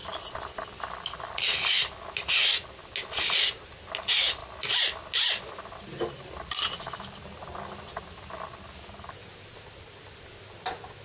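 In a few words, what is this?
mitre saw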